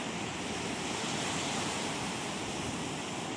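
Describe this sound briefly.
Ocean surf breaking and washing over a shallow, rocky beach: a steady wash.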